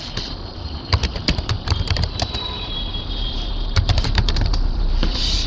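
Computer keyboard keys clicking in short irregular runs as a password is typed and entered, with a low steady hum underneath for a couple of seconds near the end.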